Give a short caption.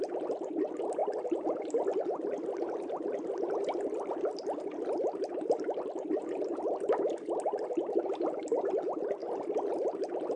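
Aquarium bubbles: a steady, unbroken bubbling of water with many small pops and gurgles.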